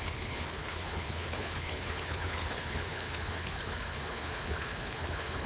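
Model train running on a layout track: a steady low hum and rumble from the motor and wheels, with light clicks scattered through it.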